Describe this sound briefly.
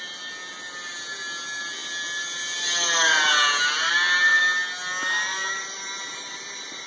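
E-flite UMX Yak 54 micro RC plane's electric motor and propeller whining in flight.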